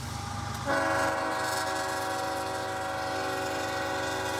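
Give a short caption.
Diesel freight locomotive's multi-chime air horn blowing four blasts.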